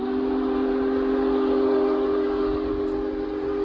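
Steam whistle of Union Pacific Big Boy No. 4014 blowing one long blast, a chord of several tones that slides briefly up in pitch as it opens and then holds steady.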